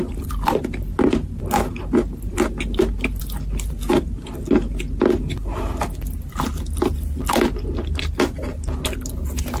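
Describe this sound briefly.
Close-up chewing and crunching of edible Turkestan clay in the mouth: a continuous run of irregular, sharp crunches as the clay is bitten and ground between the teeth.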